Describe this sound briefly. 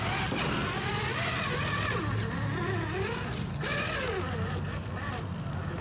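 Traxxas TRX-4 RC rock crawler working its way over rocks: its electric motor and gears whine in short, uneven bursts, and the tyres crunch through dry leaf litter.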